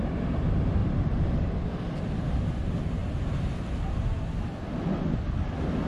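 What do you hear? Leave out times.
Ocean surf breaking on rocks, a steady rushing wash, mixed with wind buffeting the microphone.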